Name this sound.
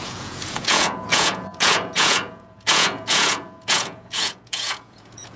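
impact wrench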